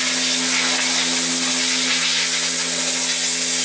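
RhinoSpray Model 1500A heavy-duty pressure washer blasting a jet of water against a screen-printing screen in a washout booth to strip the emulsion: a steady hiss of spray with the electric pump's steady hum underneath.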